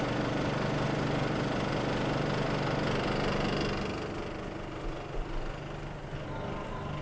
Binckhorst, Laak, The Netherlands - airco fans
airco machines recorded with sennheiser me-66 and computer
13 March 2012, 17:30